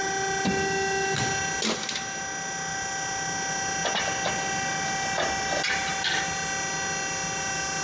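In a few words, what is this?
ironworker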